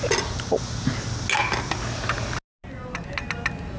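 A metal fork clinking and tapping against a plate a few times while cantaloupe is eaten, with one louder clink about one and a half seconds in. The sound drops out briefly about two and a half seconds in, and faint clicks follow.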